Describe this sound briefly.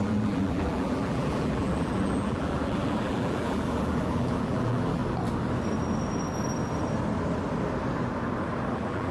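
Steady street traffic noise from passing cars.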